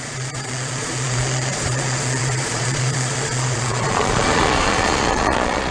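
Steady mechanical hum and hiss of machinery inside a solar power plant's pipe shaft, with a low droning tone that fades out about two-thirds of the way through.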